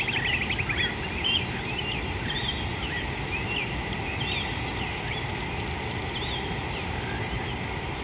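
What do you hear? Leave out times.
Outdoor ambience of birds over a steady high insect drone.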